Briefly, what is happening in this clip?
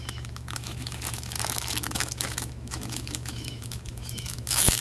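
Clear plastic wrapping being peeled and crinkled off the contents of a cardboard box, with handling rustles and clicks.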